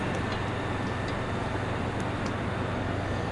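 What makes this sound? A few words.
tire chain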